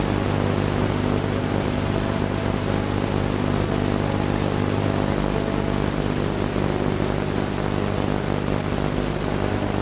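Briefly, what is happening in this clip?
A steady low electrical hum with hiss beneath it, the noise floor of an old taped TV broadcast, with no other sound.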